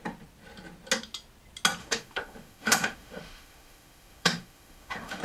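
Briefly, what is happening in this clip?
Adjustable spanners and a new brass float valve clinking, knocking and scraping as the valve is turned and tightened onto the inlet shank's coupling nut: a run of irregular metallic clicks and knocks.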